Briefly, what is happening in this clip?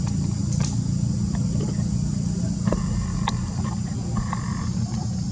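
Steady high insect chorus, like cicadas or crickets, over a low rumble. A few sharp clicks come through.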